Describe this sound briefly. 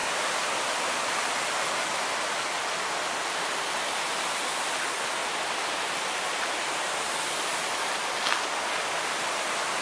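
Fast mountain creek rushing over boulders in whitewater: a steady, unbroken rush of water.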